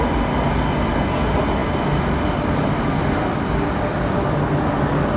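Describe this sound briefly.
Electric light rail train pulling into a station and running alongside the platform: a steady rumble of wheels on rail, with a few steady tones ringing over it.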